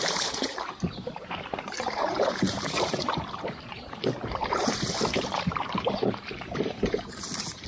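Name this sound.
kayak paddle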